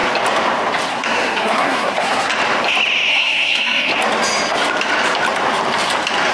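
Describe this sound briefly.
Automatic shoelace tipping machine running: a steady, fast mechanical clatter from its winding wheels and mechanism.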